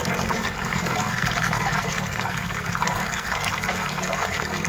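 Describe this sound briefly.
Fast-forwarded sound of a screwdriver undoing the screws on a plastic laptop bottom case, with handling of the case: a dense, continuous crackle of small clicks and scrapes. It starts and stops abruptly.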